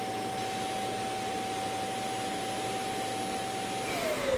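Roborock Q7 Max+ auto-empty dock's suction motor running, sucking dirt out of the robot vacuum's bin into the dock's dust bag: a steady whine over a rushing noise. About three and a half seconds in, the whine starts to fall in pitch as the motor spins down.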